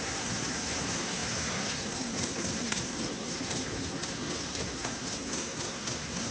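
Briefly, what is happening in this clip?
Massey Ferguson 6028 tractor driving a tractor-mounted multi-crop thresher while it threshes: a loud, steady mechanical din over a low engine hum.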